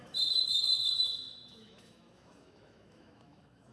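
Referee's whistle blown once, a single shrill steady blast about a second long that trails off in the gym's echo.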